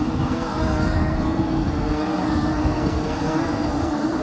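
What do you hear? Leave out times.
A pack of Rotax Max 125cc two-stroke kart engines racing, several engines at once with their pitches rising and falling as they accelerate and lift.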